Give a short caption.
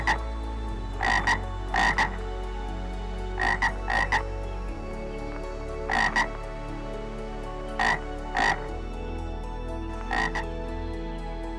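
Frog croaking.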